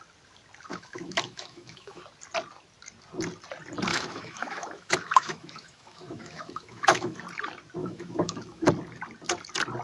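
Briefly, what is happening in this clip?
Water lapping and slapping against the hull of a small outrigger fishing boat.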